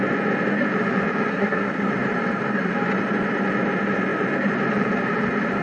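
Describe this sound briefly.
Rostock delta 3D printer running a calibration print: a steady whir and hiss of its motors and fans, with several constant tones and no sudden changes.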